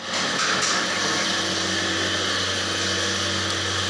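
Steady low machine hum of running kitchen equipment, with two brief rustles in the first second.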